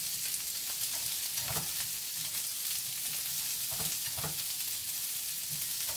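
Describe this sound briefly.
Sliced meat and onion sizzling in oil in a frying pan, a steady hiss. Wooden chopsticks stir the pieces and knock against the pan now and then.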